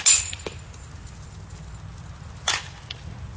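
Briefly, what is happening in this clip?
Softball bat hitting tossed softballs.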